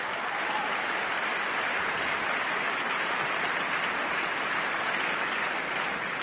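A large audience applauding steadily, starting to die down near the end.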